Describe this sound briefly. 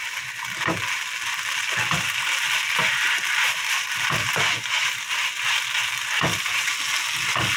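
Kimchi fried rice sizzling steadily in a nonstick frying pan as it is stirred and turned with a spatula. The spatula knocks and scrapes against the pan again and again.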